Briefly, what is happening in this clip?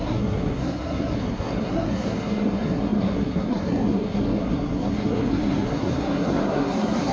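Ride noise inside one of Bucharest's oldest metro cars running through a tunnel: a steady rumble of wheels on rail and running gear.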